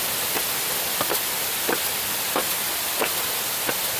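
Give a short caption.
Footsteps climbing stone steps.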